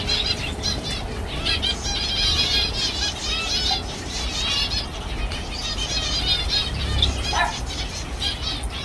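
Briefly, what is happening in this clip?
A flock of small aviary birds chirping and twittering without a break, many quick high calls overlapping.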